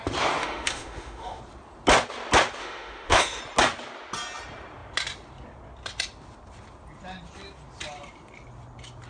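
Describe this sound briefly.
Glock pistol fired in a USPSA stage run.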